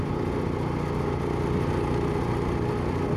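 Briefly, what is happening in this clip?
Small engine running steadily, driving a power rice thresher while bundles of rice stalks are fed into its spinning threshing drum.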